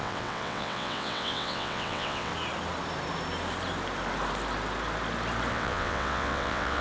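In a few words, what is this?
ambience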